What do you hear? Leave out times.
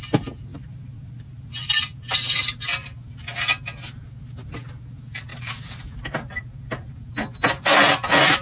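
Bolts coming out of a dehumidifier's sheet-metal blower bracket: a few short, loud bursts from a cordless impact driver, with scattered clicks, clinks and rubbing as the metal parts are handled.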